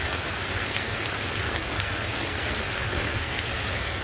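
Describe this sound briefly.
Light rain falling steadily: a faint, even patter with scattered soft drop ticks.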